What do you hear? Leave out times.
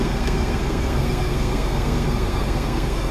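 Steady low rumble inside a parked car's cabin, with scattered small clicks and handling noises.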